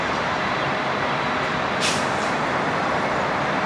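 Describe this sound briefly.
Concrete mixer trucks' diesel engines running steadily.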